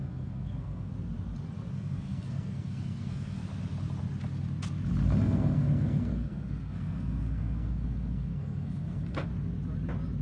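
Mercury Grand Marquis's V8 running as the car rolls slowly by, a low steady exhaust note that swells louder for about a second midway, then settles.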